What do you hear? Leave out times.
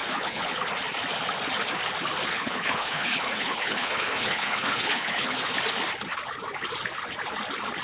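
Steady forest ambience: a continuous high hiss with a faint pulsing trill.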